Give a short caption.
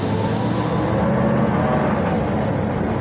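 PAZ-32054 bus's ZMZ-5234 V8 engine and drivetrain running, heard from inside the passenger cabin.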